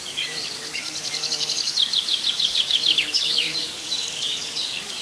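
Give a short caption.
Bees buzzing, a steady hum.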